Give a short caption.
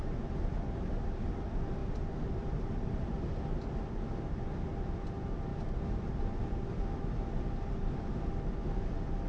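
Steady engine and road noise inside a lorry cab cruising at constant speed: an even low rumble with a constant engine hum that does not change pitch.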